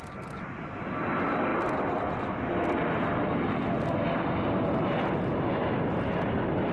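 Airplane engine noise: a steady rush with a faint whine, swelling about a second in and then holding steady.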